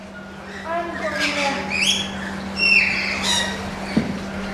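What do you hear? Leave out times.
Rainbow lorikeets giving many short, harsh, high-pitched squawks and screeches over a steady low hum.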